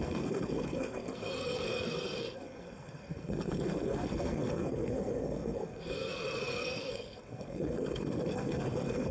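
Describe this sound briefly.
Scuba diver breathing through a regulator.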